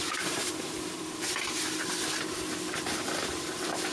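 Light handling noises, a few small clicks and knocks, as a boxed vacuum tube is fetched, over a steady faint hum.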